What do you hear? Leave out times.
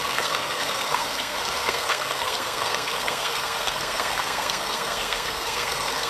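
Potato sticks deep-frying in olive oil over high heat: a steady, dense sizzle with fine crackling.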